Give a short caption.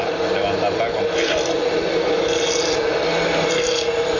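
Hand-held immersion blender running on its lowest speed with the blade held against the bottom of a tall glass jug, emulsifying egg, oil and garlic into ajoaceite (garlic mayonnaise). A steady motor whine on one pitch.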